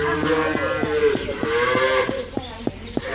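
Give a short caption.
Cattle mooing: about five long calls one after another.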